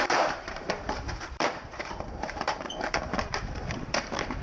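Skateboard deck and wheels clacking and slapping on hard ground: a string of sharp, irregularly spaced knocks over a low rolling rumble, the loudest at the very start and about one and a half seconds in.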